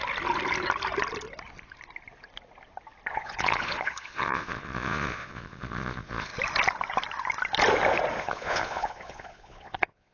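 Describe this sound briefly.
Shallow ocean waves washing over a camera at the water's edge.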